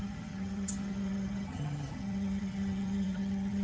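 Stepper motors of a large H-bot 3D printer whine steadily as they drive the print head. The tone changes briefly about halfway through, then settles back.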